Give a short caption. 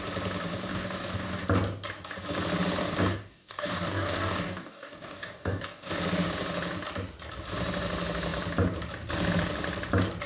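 Jack F4 direct-drive industrial lockstitch sewing machine stitching in short runs, pausing and restarting several times, with sharp knocks at some of the stops. The operator is slowing and stopping with the needle down at each chalk mark to practise speed control.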